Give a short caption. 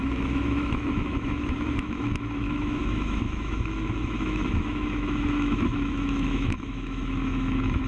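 Motorcycle engine running at road speed, with wind rushing past. The engine note rises and falls gently with the throttle.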